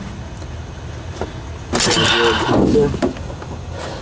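A rubber exhaust hanger, its hole lubricated with dish soap, squeaking loudly on the steel hanger rod for about a second, about two seconds in, as it is forced onto the rod by hand. Short clicks come near the start and end.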